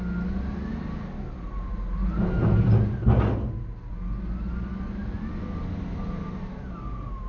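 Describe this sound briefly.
Diesel engines of a Cat 966G wheel loader and a tracked loader working, with a whine that rises and falls as they rev.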